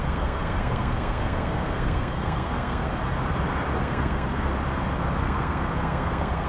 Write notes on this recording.
Fighter flight traveling through, The distant sound of traffic, Zoom H6 M/S